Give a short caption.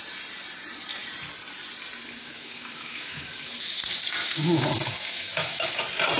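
Chuck eye steaks sizzling in a frying pan.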